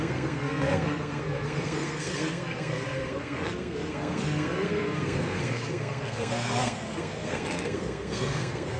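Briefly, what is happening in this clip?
Motocross dirt bikes racing on a track, several engines revving up and falling off repeatedly through jumps and corners.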